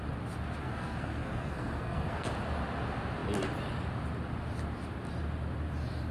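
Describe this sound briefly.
Burpees on a concrete floor.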